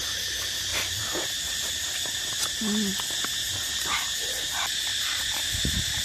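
Steady, high-pitched insect drone of the forest, with scattered soft chewing and smacking as dogs eat a boiled chicken. A brief hummed 'mm' of a voice comes about three seconds in.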